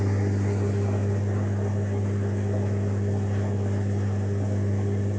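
Samsung WW80CGC04DAELE front-loading washing machine running mid-cycle on a 40°C bedding wash: a steady, low hum as the drum turns the wet laundry.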